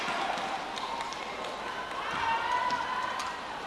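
Badminton rally: rackets striking the shuttlecock, a sharp hit at the start and lighter clicks later, with court shoes squeaking on the court mat as the players move.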